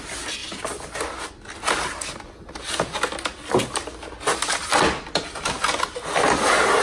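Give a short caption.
Cardboard packaging being pulled open and handled: paper and card rustling and scraping.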